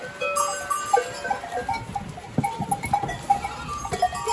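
A crowded pen of goats jostling and shuffling as they are caught for milking: irregular knocks and scuffs with many short ringing clinks.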